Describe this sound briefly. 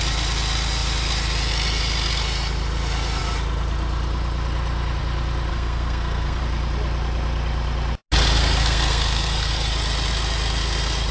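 Tractor engine running steadily at idle, a low constant hum.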